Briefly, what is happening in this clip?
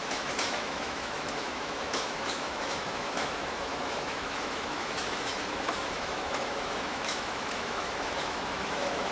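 Rain falling on a hard wet surface.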